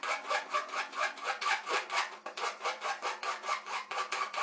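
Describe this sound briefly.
Long flat file rasping back and forth over a welded seam in sheet-metal car bodywork, knocking the weld bead down.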